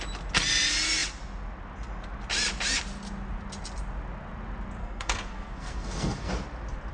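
A cordless drill spins a socket for under a second to back out the bolt holding the rooster comb detent on a transmission valve body. A few short metallic clicks and knocks follow as the tool and parts are handled.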